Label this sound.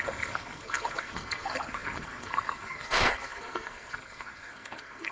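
water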